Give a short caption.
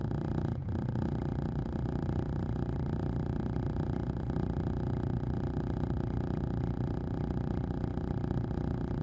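Detroit Diesel Series 60 engine of a 2002 MCI D4500 coach running at steady revs, heard from inside the bus: a loud, even drone that holds the same pitch throughout.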